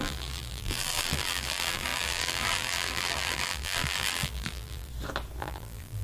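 A hand-held wipe rubbed back and forth over the sanded plastic side of a bucket, cleaning off sanding dust and grease before the repair. It is a run of scrubbing strokes from about a second in, ending at about four and a half seconds.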